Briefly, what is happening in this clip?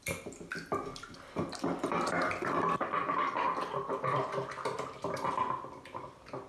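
Water from a bathroom sink tap running and splashing while a dish is washed, with small clinks and knocks.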